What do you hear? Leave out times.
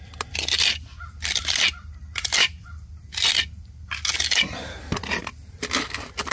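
A small square trowel repeatedly scraping and packing stiff fast-set cement repair mortar into holes in a concrete foundation wall.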